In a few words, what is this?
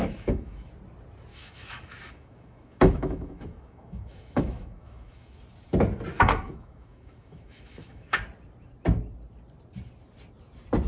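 wooden boards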